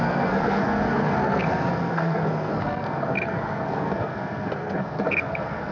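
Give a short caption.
MAN TGS 26.320 truck's diesel engine heard from inside the cab while driving, its note rising and falling as it pulls through the gears, over road and cab noise, with a few faint ticks.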